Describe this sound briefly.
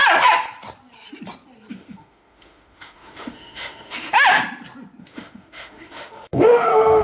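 A dog barking.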